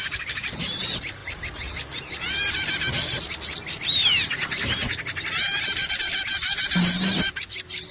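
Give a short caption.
Dense chorus of many small birds chirping and whistling over one another in quick, overlapping calls: a bird-luring (pikat) recording meant to draw in wild birds.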